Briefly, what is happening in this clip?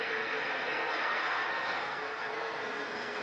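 Turbofan engines of a Boeing 767 airliner rolling along the runway: a steady, loud rush of jet noise with a faint high whine held through it.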